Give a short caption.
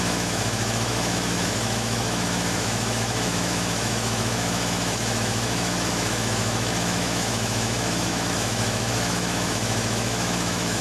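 Arc welding on a tractor roller: a steady hiss from the arc over a constant low machine hum.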